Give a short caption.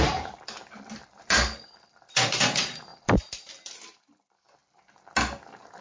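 Metal cookware clatter: a saucepan, its lid and utensils knocking and scraping in a series of separate clanks and a few longer scrapes, over a faint steady hum.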